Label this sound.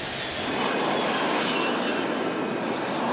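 jet engine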